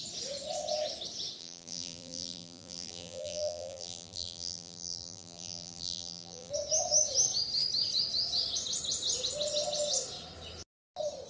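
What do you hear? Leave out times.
Birds chirping in fast high trills.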